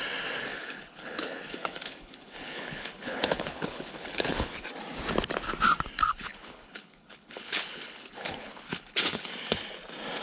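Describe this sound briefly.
Footsteps crunching through dry fallen leaves and twigs at an uneven walking pace.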